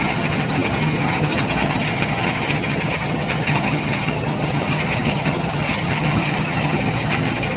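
A plastic-and-metal shopping cart rattling and jingling steadily as it is pushed along a store floor, heard from inside the cart.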